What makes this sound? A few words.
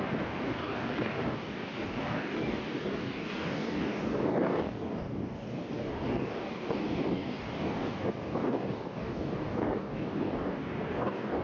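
ocean waves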